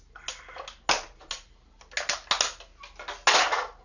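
A just-emptied aluminium beer can being crushed and crumpled by hand: a run of sharp crackles and crinkles, with the loudest crunch near the end.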